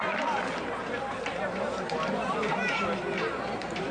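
Scattered, distant shouts and calls of footballers and spectators during play, quieter than ordinary speech.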